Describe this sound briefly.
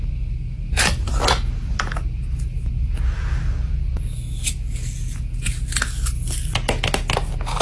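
Hands unboxing makeup: packaging rustling and tearing, with scattered short clicks and taps from boxes and a lipstick case being handled, over a faint steady hum.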